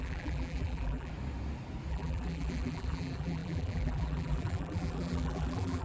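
Diesel transit bus driving slowly past at close range, its engine a steady low rumble over surrounding traffic noise.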